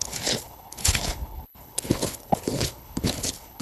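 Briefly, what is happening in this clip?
Gravel and small stones scraped and pushed aside by hand-moved plastic toy figurines to mimic animals digging.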